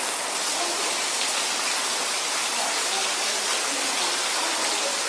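Small pond fountain, thin jets of water splashing down onto the pond surface in a steady, even patter.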